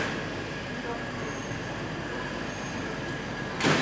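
Diesel-hauled passenger train pulling slowly out of the station: a steady rolling rumble, with two short, loud rushes of noise, one at the start and one just before the end.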